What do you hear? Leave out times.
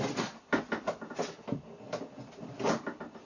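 The plastic housing and loose curved LCD panel of a Samsung curved monitor being handled and turned over on a wooden table: clattering and knocking.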